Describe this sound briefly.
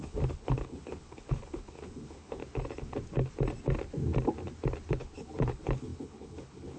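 Water slapping against a fishing kayak's hull in an irregular patter of knocks and splashes.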